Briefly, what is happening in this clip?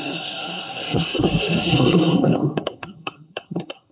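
Tag recording of a Blainville's beaked whale's foraging buzz, the sound thought to mark a feeding event.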